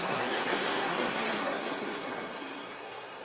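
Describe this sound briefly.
Airliner on final approach passing low overhead to land.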